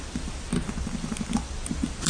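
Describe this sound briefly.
Computer keyboard being typed on, faint key clicks in short runs.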